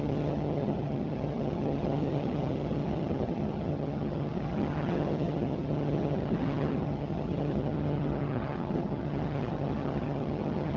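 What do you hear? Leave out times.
A car driving: steady road and wind noise, mostly a low rush of tyres and air.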